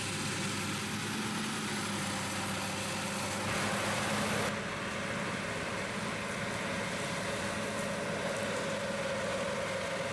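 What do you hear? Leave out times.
International 5288 tractor's turbocharged six-cylinder diesel running steadily under load as it pulls a Vermeer 605M round baler baling cornstalks.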